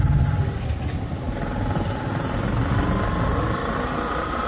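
Bajaj Platina motorcycle's single-cylinder engine running while the bike rides along. It is louder for the first half-second, then settles to a steady lower rumble, and a faint rising whine comes in during the last couple of seconds.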